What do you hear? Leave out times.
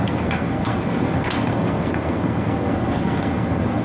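Scattered light clicks and metallic knocks as a circuit board and its ribbon cable are moved about on the sheet-metal back chassis of an opened LED TV.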